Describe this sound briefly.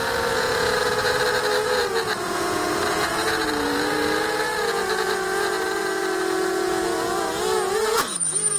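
Electric motors and propellers of a small FPV drone whining steadily, heard from its own onboard camera, the pitch shifting up and down with throttle.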